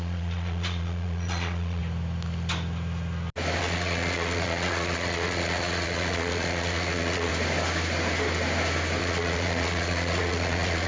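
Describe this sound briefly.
Steady mechanical hum of dairy barn machinery.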